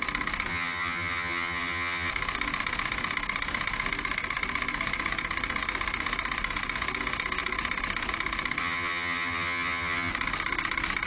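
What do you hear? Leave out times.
Battery-powered Fisher-Price TrackMaster Hurricane toy engine running along plastic track, its small geared motor whirring steadily with a rattle of wheels on the track.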